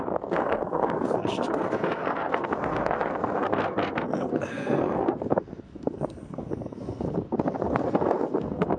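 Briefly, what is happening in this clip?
Wind buffeting the camera microphone.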